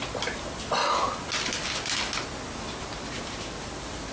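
Hasselback potatoes being set down on a parchment-lined metal baking tray. A short rustle of the paper comes about a second in, followed by a few light taps and rustles, then quiet room tone.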